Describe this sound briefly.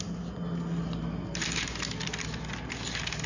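Baking parchment crinkling in bursts as it is pressed and smoothed into a baking tray, over a steady low hum.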